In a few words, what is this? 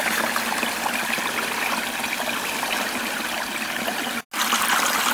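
stream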